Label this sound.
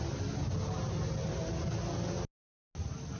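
traffic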